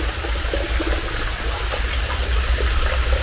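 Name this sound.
water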